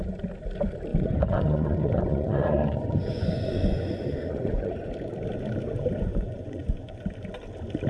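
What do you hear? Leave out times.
Steady muffled underwater rumble of water against the camera housing.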